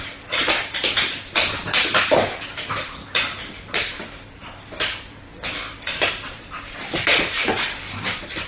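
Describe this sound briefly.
Staffordshire bull terriers tussling, making a quick, irregular run of short dog noises one after another.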